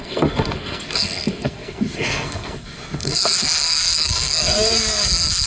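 Daiwa spinning reel being cranked: a few clicks and knocks, then, from about halfway, the steady whir of the reel winding in line.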